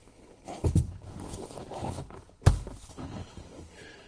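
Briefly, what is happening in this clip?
A padded vinyl bass-boat center seat and backrest being pushed and tamped down into place.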